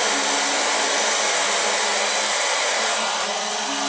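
Hair dryer blowing steadily, a constant rush of air with a faint motor hum, heating a vinyl decal on a football helmet shell so it sticks down.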